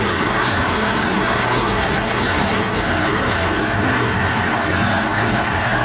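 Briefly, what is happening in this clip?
Power drive turning a geared pipe threader as it cuts three-inch pipe threads, running steadily, with a few small clicks.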